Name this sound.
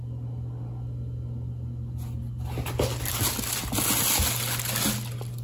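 tissue paper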